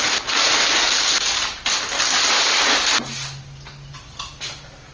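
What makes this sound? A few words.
snack container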